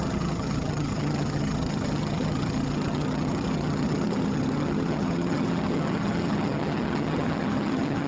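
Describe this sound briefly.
Kart's Briggs & Stratton LO206 single-cylinder four-stroke engine running at race pace, heard onboard.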